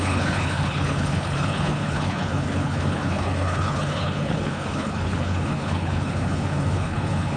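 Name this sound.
excavator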